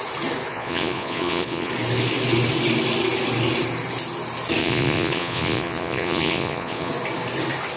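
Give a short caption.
Water running from a bathroom tap into a sink, with splashing as face-wash lather is rinsed off the face.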